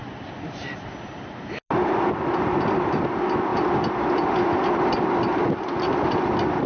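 Steady quieter noise, then a brief dropout about one and a half seconds in, after which a louder steady road-and-engine rumble of a moving vehicle, heard from on board, takes over, with faint regular ticking riding on it.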